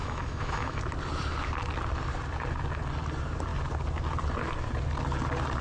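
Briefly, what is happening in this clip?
Polygon Siskiu T7 full-suspension mountain bike rolling over a loose, stony dirt trail: steady tyre noise on gravel with many small clicks and rattles over a steady low rumble.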